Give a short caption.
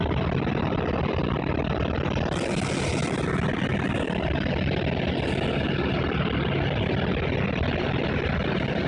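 Helicopter engine and rotor noise heard inside the cabin in flight: loud and steady, with a constant low hum.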